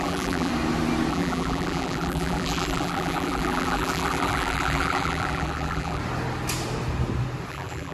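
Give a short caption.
Route bus's diesel engine running steadily, with three sudden hisses of compressed air from its pneumatic door and air brakes.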